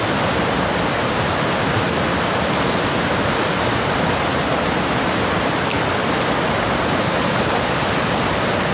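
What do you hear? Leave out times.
River water rushing steadily past a cobble bank, an even, unbroken hiss.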